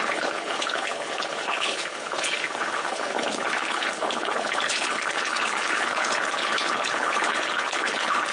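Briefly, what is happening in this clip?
Thick gochujang tteokbokki sauce bubbling as it simmers, with a constant patter of small bubble pops and a few louder taps as a wooden spatula stirs and pushes the long rice cakes in the pan.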